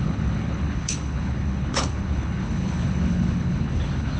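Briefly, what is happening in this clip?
Small bonsai scissors snipping the tails off plastic cable ties.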